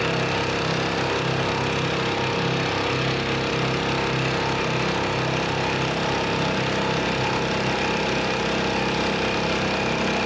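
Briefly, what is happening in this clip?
A small 4 hp four-stroke outboard motor running steadily at speed, in gear and pushing the boat along.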